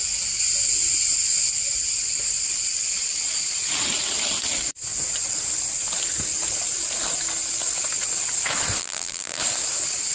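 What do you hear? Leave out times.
Steady, high-pitched chorus of insects, with faint scattered taps and knocks underneath.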